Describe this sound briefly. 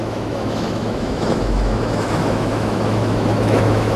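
Rough inlet water and breaking waves, with wind blowing across the microphone and a boat engine droning steadily underneath.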